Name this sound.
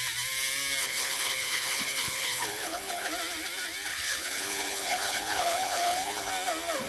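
rotary tool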